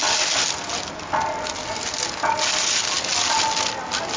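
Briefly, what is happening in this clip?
Plastic bag crinkling and rustling as hands rummage through a cardboard box of packed items.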